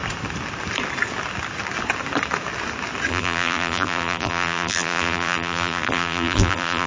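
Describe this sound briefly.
Light rain and water drips pattering on leaves and wet ground: irregular sharp taps over a soft steady hiss.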